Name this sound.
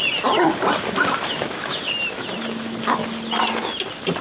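marmoset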